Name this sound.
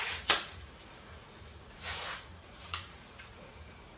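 crossbow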